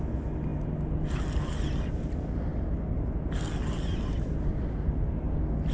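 Steady low rumble of wind and moving water around a small drifting boat, with a short hissing burst about every two seconds.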